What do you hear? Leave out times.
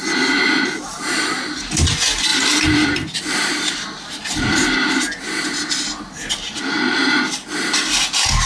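Hard plastic model-kit parts being handled.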